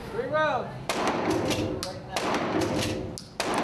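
Gunshots at an indoor firing range: three loud sharp reports about a second and a quarter apart, with fainter shots in between, echoing off the range walls.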